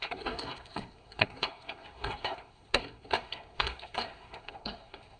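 Irregular clicks and knocks of a chimney inspection camera head bumping and scraping against the masonry inside a fireplace flue as it is maneuvered, with one sharper knock about three seconds in.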